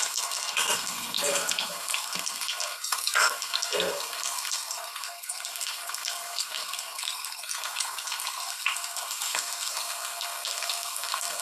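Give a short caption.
Oil sizzling and crackling in a frying pan as whole slit brinjals fry, with a few sharp clicks.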